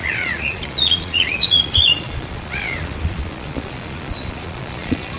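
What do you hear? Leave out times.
Birds singing.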